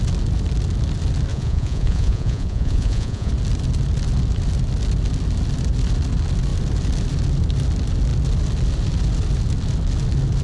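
Hurricane wind and driving rain buffeting a vehicle on the road: a loud, steady low rumble with a fainter hiss of rain above it.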